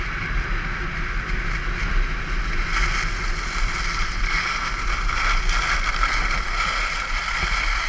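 Wind buffeting a body-worn action camera's microphone with a steady low rumble, over the hiss and scrape of skis carving on groomed snow at speed. The scraping grows louder and comes in surges from about three seconds in.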